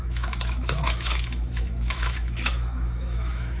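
Hockey trading cards being handled and thumbed through one after another: a quick run of light clicks and card-on-card slides that thins out after about two and a half seconds.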